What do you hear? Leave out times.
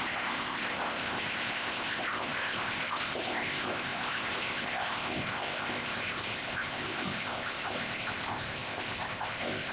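Hot oil in a deep fryer sizzling and crackling steadily as duck wings fry, with a few sharper pops, over a low steady hum.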